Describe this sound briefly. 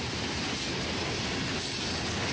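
Coal train's hopper cars rolling past at speed: a steady, loud rumble and clatter of steel wheels on the rails, with some high squeal from the wheels.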